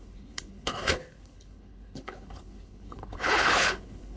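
Scissors snipping through a foil coffee bag, a few sharp cuts in the first second or so, then a loud crinkling rustle of the foil bag being pulled open and handled about three and a half seconds in.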